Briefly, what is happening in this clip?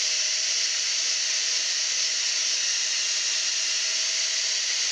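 Corded electric angle grinder running steadily, its abrasive disc grinding and shaping a small piece of wood, with a faint tone under the noise that wavers a little as the disc bears on the wood.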